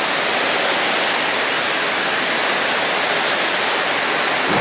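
Steady rush of water from a spillway, an even constant noise that grows a little louder near the end.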